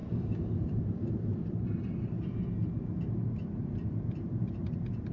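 Car driving, heard from inside the cabin: a steady low rumble of engine and road noise, with faint scattered ticks.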